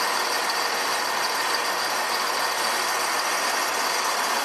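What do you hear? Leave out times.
A Central Trains diesel multiple unit's underfloor engines running steadily while the train stands at the platform, under an enclosed station roof.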